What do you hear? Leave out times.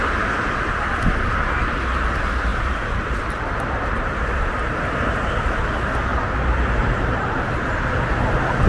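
Steady hiss and hum of road traffic in the open air.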